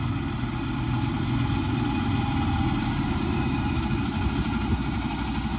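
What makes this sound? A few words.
semi truck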